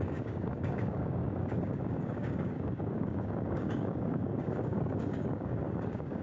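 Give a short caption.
A train running across a bridge, heard from the moving train: a steady, loud rumble of wheels on rail with irregular clicks throughout.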